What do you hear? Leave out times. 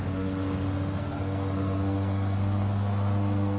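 Zero-turn riding mower's engine running steadily while mowing.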